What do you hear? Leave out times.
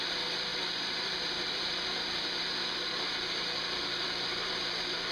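A 600-watt Nutribullet blender running steadily, its cup pressed down onto the motor base, blending banana, yogurt, orange juice and frozen strawberries into a smoothie.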